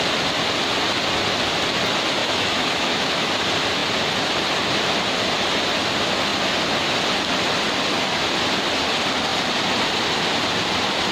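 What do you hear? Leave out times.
Heavy rain falling steadily in a dense, even hiss, a tropical downpour pouring onto tiled roofs, balconies and the street below.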